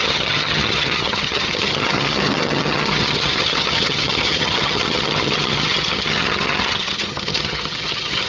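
A steady crackling hiss, a dense stream of tiny crackles, a little louder around two and a half seconds in.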